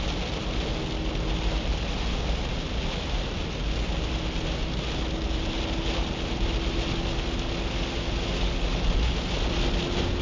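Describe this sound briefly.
Heavy rain on the roof and windshield of a 1997 Chevrolet Corsa Wind, with tyre hiss on the wet road, heard from inside the cabin.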